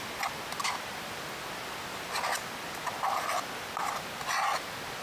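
A utensil scraping and clicking against the inside of a metal mug as food is scooped out: a string of short scrapes, with one sharper click about four seconds in.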